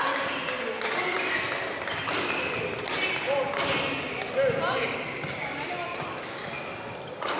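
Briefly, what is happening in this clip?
Irregular sharp hits of badminton rackets on shuttlecocks and players' footfalls on the court, echoing in a large sports hall.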